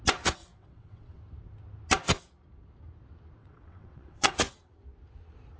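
Wen staple gun firing three times, about two seconds apart, each shot a quick double crack.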